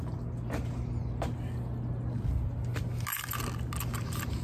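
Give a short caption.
A drink being sipped through a straw.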